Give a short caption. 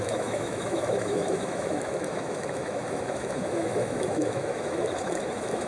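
Muffled underwater noise picked up through a dive camera's housing, steady throughout.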